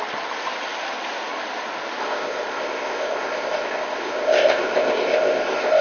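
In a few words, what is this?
tram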